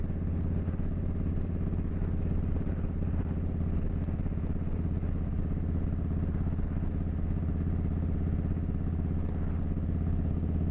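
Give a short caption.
Motorcycle engine running steadily at an even speed: a low drone with no revving, unchanged throughout.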